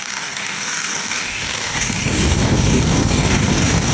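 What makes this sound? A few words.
electric drill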